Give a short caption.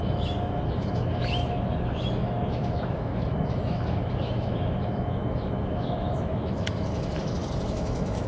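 Small birds chirping in short, high, quick notes over a steady low rumble.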